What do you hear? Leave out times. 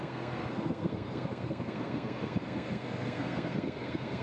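Boeing 787-8 Dreamliner's twin jet engines running at taxi power: a steady rumble with a faint, even high whine as the airliner taxis.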